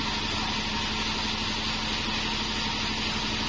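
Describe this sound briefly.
Bandsaw mill running steadily, its blade sawing lengthwise through a bayur wood log, with a constant machine hum under the cutting noise.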